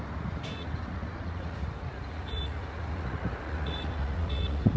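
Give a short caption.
Heavy diesel truck engine running steadily with a low hum.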